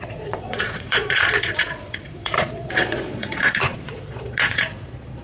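Small plastic toy kitchen pieces clicking and clacking against each other and the table as they are handled: an irregular run of light clicks, a few of them sharper, about a second in and again near the end.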